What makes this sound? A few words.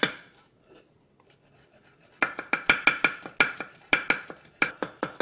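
knife chopping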